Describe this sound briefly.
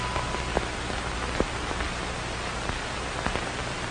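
Steady hiss with a low hum and scattered faint clicks and crackles, like the surface noise of an old film or tape.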